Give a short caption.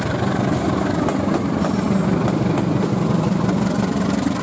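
A KAI diesel-electric locomotive and its passenger coaches passing close by.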